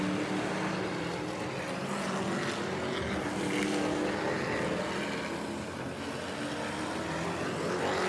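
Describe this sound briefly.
Super truck race engines running at race speed around the oval, several trucks at once, the sound swelling and fading again and again as they pass by.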